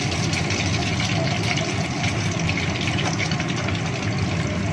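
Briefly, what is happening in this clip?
Chicken wings deep-frying in hot oil in a pot, a steady sizzle and bubbling that swells at times, over the steady hum of a kitchen range-hood extractor fan.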